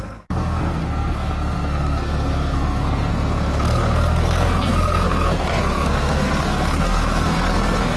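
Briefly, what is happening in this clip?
Diesel engine of a Kirloskar-engined JCB backhoe loader running as the machine drives.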